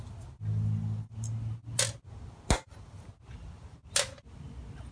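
Hand-tool work on a small mower engine's carburetor linkage: three short sharp metal clicks of a screwdriver, screws and small parts, the loudest about halfway through, with two brief low hums in the first two seconds.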